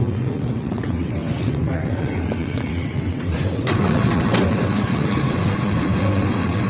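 Kyocera desktop laser printer starting up: about four seconds in, a steady motor hum with a thin high whine begins and runs on, with a few sharp clicks.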